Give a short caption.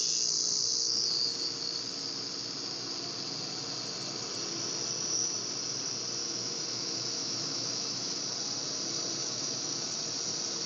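THEO MA1 handheld fiber laser welder running a fillet weld on 1/8-inch stainless steel with 308L filler wire fed in: a loud, steady, high-pitched hissing whine for the length of the weld.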